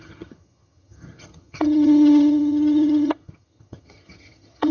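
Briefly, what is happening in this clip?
Outgoing-call ringing tone from a smartphone's loudspeaker.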